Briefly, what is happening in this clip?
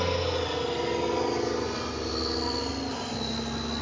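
Mack dump truck's diesel engine running as the truck is driven, a steady low drone whose pitch rises and falls with the revs.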